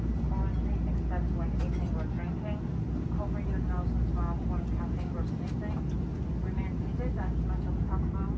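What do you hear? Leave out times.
Steady low rumble of an Airbus A330 airliner cabin in flight, with passengers talking indistinctly in the background.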